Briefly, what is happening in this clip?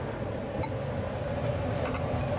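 Metal ladle clinking against a stainless steel stockpot and soup bowls while broth is ladled out, a few sharp clinks over a steady background hum and street noise.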